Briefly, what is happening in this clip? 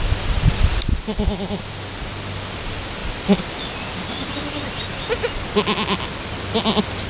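Goats bleating, a Chamois-coloured Alpine nanny and her newborn kid: a string of short, wavering bleats.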